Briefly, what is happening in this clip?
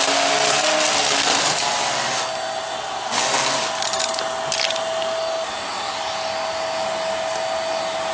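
Hart cordless stick vacuum running.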